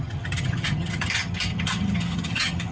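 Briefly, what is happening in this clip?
Scattered light clicks and taps of hard plastic model-train crane parts being handled and pressed together, over a steady low hum.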